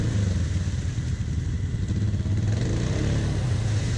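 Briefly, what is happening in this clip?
ATV engine running steadily near idle.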